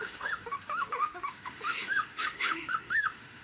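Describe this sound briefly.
Three-week-old poodle puppies whimpering and squeaking.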